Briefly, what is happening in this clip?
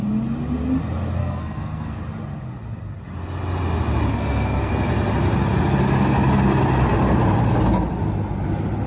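Heil PowerTrak rear-loader garbage truck on a Freightliner M2 chassis running at the curb, its diesel engine revving up and settling back several times as it drives the hydraulic packer through its cycles.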